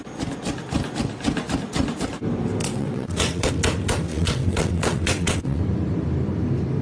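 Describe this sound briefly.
Sharp knocks and strikes from hands-on preparation of seasoned minced meat: a scattered run of light knocks.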